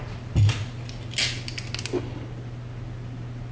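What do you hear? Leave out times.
A metal spatula scraping and tapping against the plastic frame of a tablet touch-screen glass.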